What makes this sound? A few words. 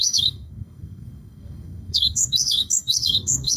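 songbird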